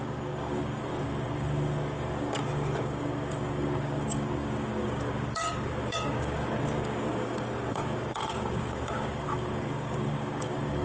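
Steel spoon clinking and scraping against a ceramic plate while scooping rice: a string of sharp metallic clinks, the loudest two about half a second apart midway and a quick cluster soon after, over a steady low hum.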